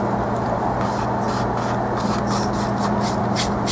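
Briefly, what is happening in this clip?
Oil-paint brush dabbing and dragging across the canvas.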